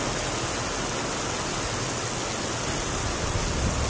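Heavy rain pouring down onto wet ground and puddles, a steady hiss.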